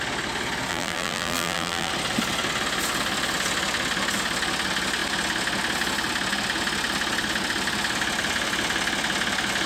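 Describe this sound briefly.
Diesel engine running steadily at idle.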